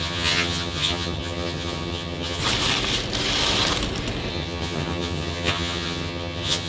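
Plastic zip-top seed bags and paper seed packets crinkling and rustling quietly as they are pulled out of a padded paper mailer and spread out by hand, with a few small clicks.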